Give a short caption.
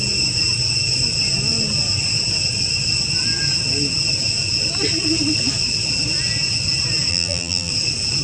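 Steady insect chorus in the surrounding forest: an unbroken high buzzing at several pitches that holds level throughout, over a low background rumble.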